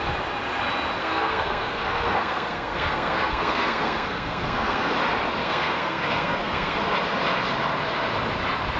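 Boeing 787-8's two Rolls-Royce Trent 1000 turbofans at takeoff thrust, a steady loud roar as the jet lifts off and climbs away.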